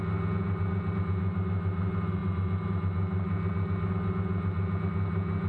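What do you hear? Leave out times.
DJI Phantom quadcopter's electric motors and propellers buzzing steadily in flight, heard close up from a camera mounted on the drone.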